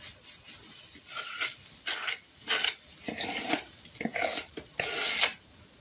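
Cornbread batter frying in hot grease in a skillet, a steady sizzle, under a metal spoon scraping and clinking against a batter bowl and the pan as batter is dropped in. The longest scrape comes about four and a half seconds in.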